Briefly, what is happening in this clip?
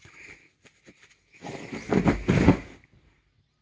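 A cat scrabbling and pouncing on a duvet, pawing at a grass-stem toy, with the bedding rustling in bursts.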